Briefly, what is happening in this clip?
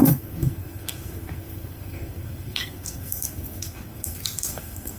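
Cooked prawns being peeled by hand: quiet, irregular crackles and snaps of shell tearing away from the flesh, in clusters with short pauses between.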